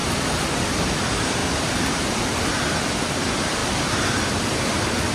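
Steady rush of a waterfall, an even roar of falling water with no breaks.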